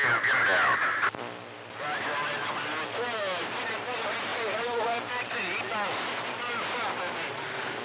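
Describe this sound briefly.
Garbled, overlapping voices of distant CB stations coming through the radio's speaker over static, warbling too much to make out words.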